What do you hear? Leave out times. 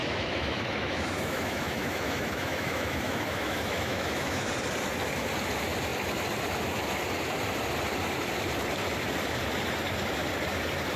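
A stream flowing steadily: a continuous rush of running water.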